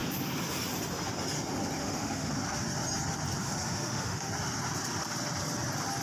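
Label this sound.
freight train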